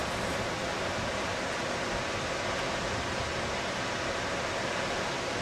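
Steady rushing of Horsetail Falls, a tall waterfall plunging into its pool, heard as an even wash of water noise.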